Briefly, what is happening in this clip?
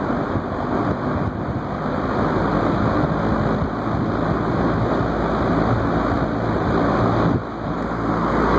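Vintage Korvettes (Frigid) box fan running: a steady whoosh of moving air with a little motor buzz.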